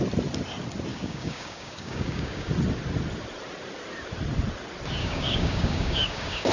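Wind buffeting the microphone in uneven gusts, swelling into a loud gust near the end.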